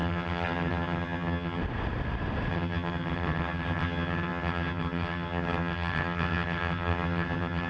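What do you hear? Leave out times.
Onboard sound of a BMW R1200GS LC's liquid-cooled boxer twin under way: a steady engine drone over a heavy low rumble of wind and road noise, holding an even pitch throughout.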